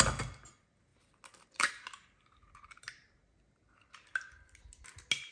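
Eggs being cracked against a mixing bowl for a cake batter: a sharp knock at the start, then several more knocks and crunching of shell.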